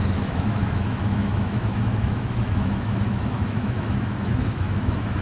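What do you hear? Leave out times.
Hong Kong double-decker electric tram running along its street track, heard from on board: a steady rumble of wheels on rail and running gear, with road traffic around it.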